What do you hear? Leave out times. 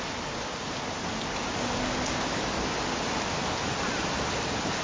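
Steady rush of turbulent water pouring below the bridge.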